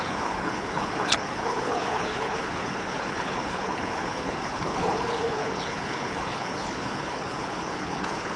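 Crickets chirring steadily in an outdoor evening ambience. A faint distant sound comes twice, about one and a half and four and a half seconds in, and a sharp click sounds about a second in.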